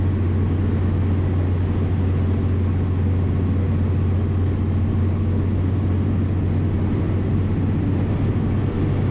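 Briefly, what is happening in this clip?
MWM 6.12 TCE six-cylinder turbodiesel of a VW 17.230 EOD bus pulling at steady cruising speed, heard from inside the cabin together with road and wind noise.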